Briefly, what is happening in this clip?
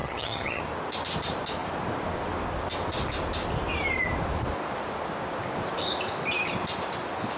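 White-rumped shama calls.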